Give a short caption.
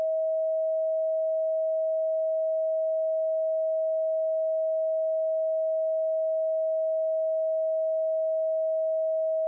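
A steady 639 Hz pure sine tone, one unchanging pitch with no overtones, held throughout.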